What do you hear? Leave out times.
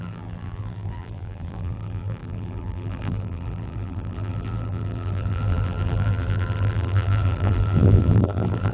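Automated side-loader garbage truck working its hydraulic lifting arm.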